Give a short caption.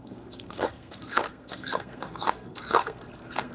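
A person biting and chewing crispy deep-fried pork: a steady run of sharp, crisp crunches and crackles.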